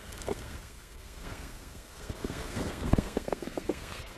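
Wind rumbling on an outdoor microphone, with a short run of handling clicks and knocks about three seconds in.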